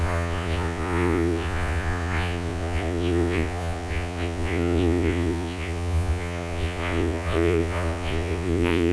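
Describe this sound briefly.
Pigeons cooing over and over in soft, low calls, with faint chirps from smaller birds and a low steady rumble underneath.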